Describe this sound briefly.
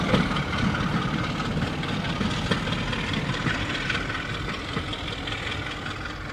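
Train hauled by a Class 33 diesel locomotive pulling away: the coaches' wheels clatter over the rails and fade steadily as the train recedes, with the diesel's engine note behind.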